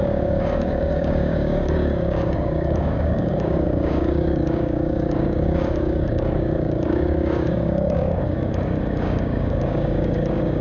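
Motorcycle engine running steadily under way, its note shifting slightly about three and a half seconds in and again about seven and a half seconds in.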